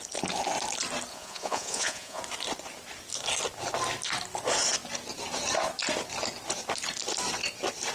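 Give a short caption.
Close-miked eating sounds: a person biting and chewing mouthfuls of egg noodles and pan-fried boiled egg, with many short wet clicks and smacks.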